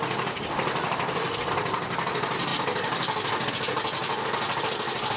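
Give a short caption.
Big Thunder Mountain Railroad mine-train roller coaster running along its track, heard from aboard the train: a loud, steady rattling clatter of wheels and cars.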